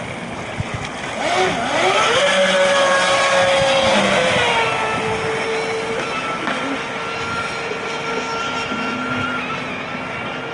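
Leopard 4074 2150 kV brushless motor and propeller of a 33-inch fast electric RC boat running at speed, a high whine. The whine rises in pitch about two seconds in, is loudest for the next few seconds, and drops a little in pitch as the boat swings past. It then holds steady and quieter as the boat runs on.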